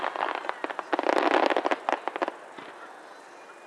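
Aerial firework shells bursting, giving rapid crackling pops in two dense spells over the first two and a half seconds, then quieter.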